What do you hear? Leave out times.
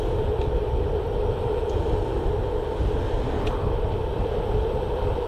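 Steady wind noise on a handlebar-mounted camera's microphone mixed with the tyre noise of a bicycle rolling on a tarmac lane, with a few faint ticks.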